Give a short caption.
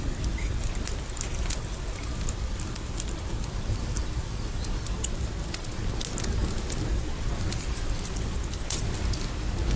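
Wood fire crackling with sparse, irregular sharp pops.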